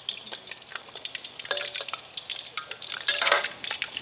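Crab omelet frying in hot oil in a steel wok: a steady crackling sizzle, with the metal spatula and ladle clicking and scraping against the wok as the omelet is rolled. A louder scrape comes about three seconds in.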